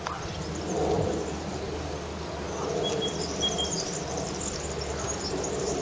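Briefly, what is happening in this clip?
Birds chirping and singing in woodland, one repeating a short phrase of four or five high notes several times, over faint outdoor ambience.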